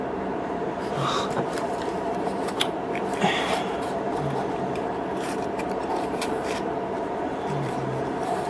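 Hands rustling crinkle-cut paper shred and handling small nail polish bottles and their paper band, giving light rustles, scrapes and a few small clicks over a steady hum.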